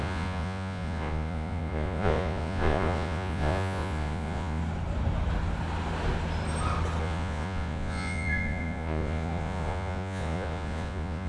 berlin: maybachufer - the city, the country & me: demolition of a warehouse
demolition of a warehouse, excavator with grab breaks up parts of the building
the city, the country & me: march 2, 2016